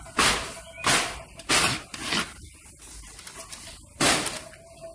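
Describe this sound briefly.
Silicone spatula scraping brownie batter out of a plastic bowl and spreading it in a paper-lined pan.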